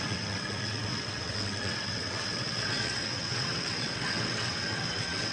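Teams of Belgian draft horses trotting past hitched to wagons: a steady rumble of wagon wheels and hooves on the arena's dirt floor, with a continuous low hum and a high whine.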